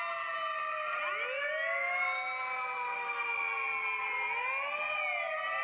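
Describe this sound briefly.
Sirens of several fire trucks in a convoy wailing at once, many rising and falling tones overlapping without a break.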